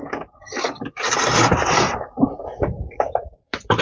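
Antenna cable's metal coaxial plug being handled and fitted onto the decoder's antenna input: scattered clicks and a scrape lasting about a second in the middle.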